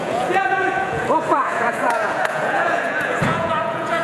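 Several men shouting over one another, with a short dull thump about three and a half seconds in.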